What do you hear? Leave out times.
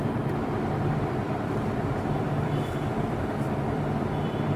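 Steady low background hum, with a few faint light clicks from a small screw being fitted by hand into a laptop heatsink.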